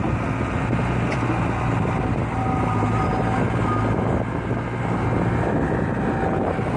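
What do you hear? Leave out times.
Caterpillar tracked hydraulic excavator's diesel engine running steadily while it digs, with short hydraulic whines coming and going as the boom and bucket move.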